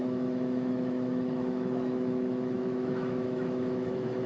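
A ship's horn sounding one long, steady blast of several tones over a noisy background; its lowest tone drops out about four seconds in and the rest stop soon after.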